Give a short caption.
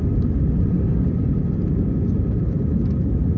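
Steady cabin noise of an Airbus A320 airliner in flight: a constant low rumble of engines and airflow, with a faint steady whine above it.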